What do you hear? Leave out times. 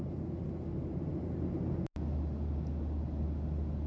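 Steady, loud drone of a jet airliner's cabin in flight: engine and airflow noise, deepest in the low end.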